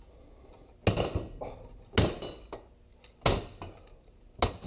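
Four sledgehammer blows on rust-seized square steel tubing, about one a second, each a sharp metallic clang with a short ring. The corroded tubing is fused in place and does not budge.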